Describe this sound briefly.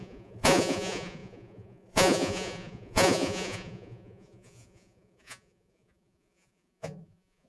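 13-inch-barrel AR-15 carbine (Uronen Precision UP Tactical Carbine) firing single shots at a steady pace.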